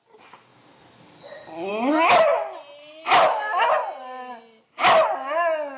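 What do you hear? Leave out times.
Beagle-type hound barking and howling.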